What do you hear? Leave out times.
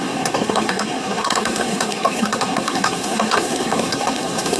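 Hot oil sizzling steadily, with scattered sharp crackles and pops, as balls of batter deep-fry in a wok.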